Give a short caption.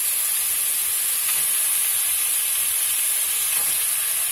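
Pork ribs with ginger and spring onion sizzling as they fry in a stainless steel pot.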